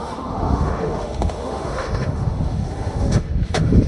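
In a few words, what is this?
skateboard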